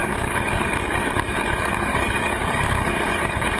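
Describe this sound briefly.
Kubota tractor engine running steadily, driving a rotary cutter (bush hog) that is mowing pasture grass.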